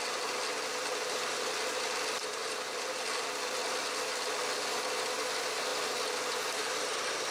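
Milling machine spindle running with a steady hum while a center drill spots a starter hole in an aluminum plate.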